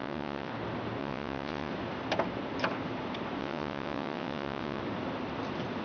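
Steady rushing noise with no pitch to it, and two sharp clicks a little after two seconds in.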